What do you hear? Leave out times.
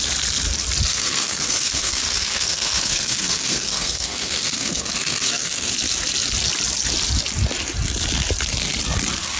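Garden hose spray hissing and splashing steadily onto grass and ground.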